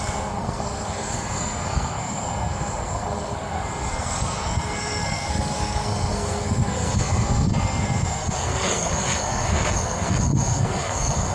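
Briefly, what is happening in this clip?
Align T-Rex 450 Pro electric RC helicopter flying at a distance: a steady high-pitched whine from its brushless motor and rotor head, with a fainter lower hum.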